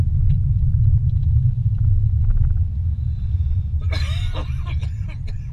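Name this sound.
car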